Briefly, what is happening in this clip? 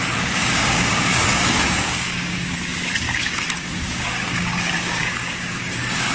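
Small waves washing up and drawing back over sand right at the water's edge.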